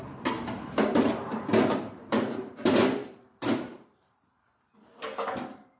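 Metal clanking and scraping from hand work on the side of an Allis-Chalmers B tractor: a run of sharp strokes with short ringing tones, roughly two a second for nearly four seconds, then a pause and one more short burst.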